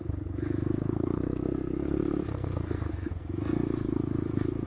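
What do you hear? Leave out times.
Honda Grom's 125 cc single-cylinder four-stroke engine running as the bike is ridden off-road.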